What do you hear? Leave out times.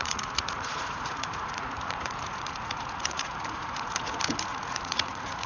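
Wood fire crackling: irregular sharp pops and snaps over a steady hiss.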